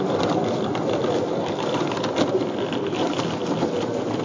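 Small model train running along the layout, its motor and wheels under the steady hubbub of a busy exhibition hall, with a few light clicks.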